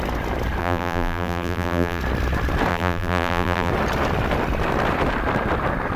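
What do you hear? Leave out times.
Steady wind rushing over the microphone of a moving motorcycle, with the bike's running and road noise beneath it.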